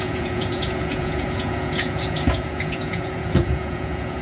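Cooking oil heating in a stainless steel wok: a steady hiss scattered with small crackles. Two dull knocks come about halfway through and again a second later.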